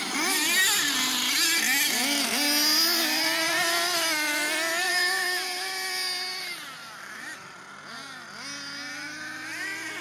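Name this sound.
nitro RC car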